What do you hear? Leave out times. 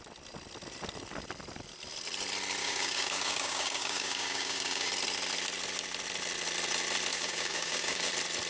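Seidel SE-170 seven-cylinder radial model aircraft engine running in on a test bench with its propeller.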